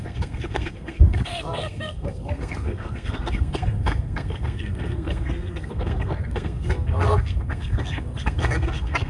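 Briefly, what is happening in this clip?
A flock of mallards and Canada geese calling on the shore, short quacks and honks coming on and off throughout, over a steady low rumble.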